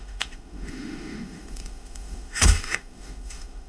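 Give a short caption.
A cardboard shipping box is being handled and its packing tape cut and torn, with faint scattered clicks and scrapes.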